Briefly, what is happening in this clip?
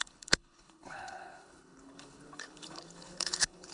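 Shears crunching and snipping through a carp's head and bones: several sharp snaps.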